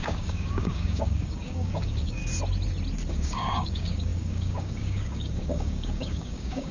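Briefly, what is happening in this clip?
A brood of desi chicks peeping softly while they feed.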